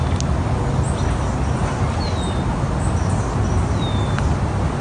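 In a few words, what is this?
bird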